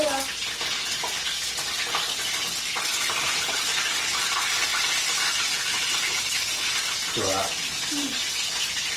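Steady sizzling hiss of food frying in a pan of oil, with a few brief spoken words just after the start and again near three-quarters of the way through.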